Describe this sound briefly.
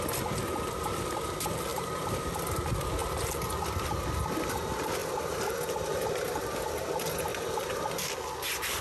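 Burro autonomous farm robot driving, its electric drive giving a steady whine with a faint rapid ticking, over an uneven low rumble of its wheels rolling on the ground and a few sharp clicks.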